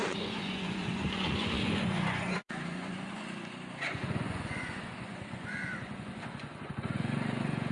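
Outdoor ambience: a low, steady rumble of distant traffic, with two faint short bird calls past the middle.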